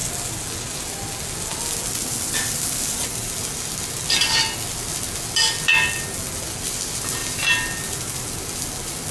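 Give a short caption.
Steady sizzle from a teppanyaki griddle, with about a dozen sharp, ringing clinks of a metal spoon and ladle against a cast-iron pot and serving bowls as rice is stirred and served.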